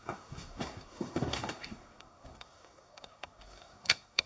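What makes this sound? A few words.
footsteps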